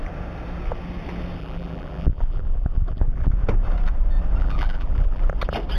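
Wind and outdoor hiss on a body-worn camera's microphone. About two seconds in, loud rubbing, scraping and knocking begins as something is pressed against the camera and covers its lens, and it runs on in a dense jumble of knocks.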